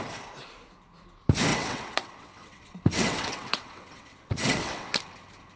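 Five bounces on an Acon rectangular trampoline, about a second and a half apart: each landing on the mat is a sharp thud, followed by a fading rustle from the bed and springs and a small click.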